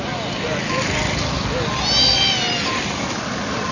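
Roadside traffic noise with motorcycle engines passing close, faint voices, and one short high-pitched call that rises and falls about one and a half seconds in.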